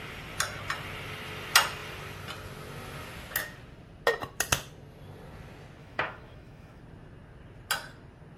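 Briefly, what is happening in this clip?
A metal spoon clinking against a glass jar and a ceramic plate as pickled chillies are spooned out, about a dozen irregular sharp clinks with a brief ring. A steady low background hum runs underneath.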